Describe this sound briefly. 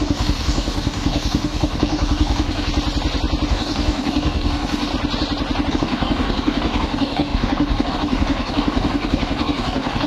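Mobile circular sawmill: its stationary engine runs steadily with a fast even pulse, belt-driving the saw blade.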